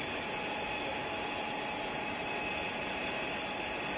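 Steady machinery noise of a foundry floor: a continuous drone with thin steady whining tones on top, fading out just before the end.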